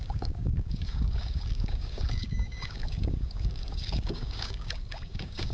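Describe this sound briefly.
Steady wind rumble on the microphone of a small kayak at sea, with frequent small knocks and splashes of choppy water against the hull.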